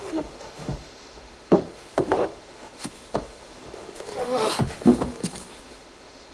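A wounded man groaning and breathing hard, loudest about five seconds in, among metallic jingling, clinks and a few sharp knocks.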